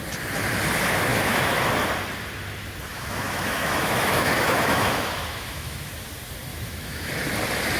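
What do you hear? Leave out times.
Small waves on a calm sea breaking and washing up a sand beach.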